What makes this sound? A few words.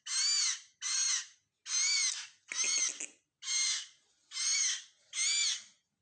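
myna chick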